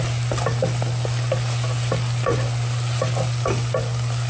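Wooden spatula stirring and scraping spinach and dried shrimp around a skillet, with irregular light knocks against the pan, the sharpest about two and a half and four seconds in. A soft sizzle and a steady low hum run underneath.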